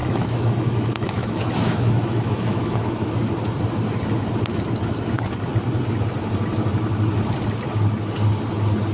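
A truck's engine runs steadily at cruising speed, a continuous low drone mixed with road and tyre noise, heard from inside the cab.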